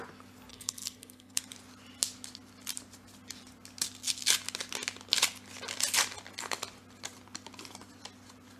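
A foil wrapper of a 1990-91 Upper Deck hockey card pack being torn open and crinkled by hand, in a run of sharp crackling rips that are busiest around the middle.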